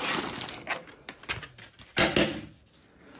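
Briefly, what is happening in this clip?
Thin plastic crinkling and tearing as a small bag of diamond-painting drills is handled and opened. Two sharp knocks.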